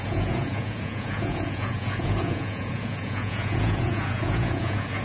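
A stiff brush scrubs a foam-covered shoe in repeated strokes over the steady hum of a Scarpavapor steam shoe-cleaning machine.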